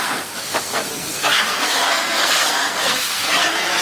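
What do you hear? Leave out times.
Turbo Blaster motorcycle dryer blowing a steady hiss of air out of its hose nozzle, blasting water off a soaking-wet motorcycle's bodywork. The rush rises and falls and goes into rapid fluttering now and then.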